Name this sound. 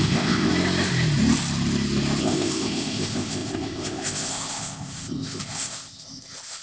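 plastic bag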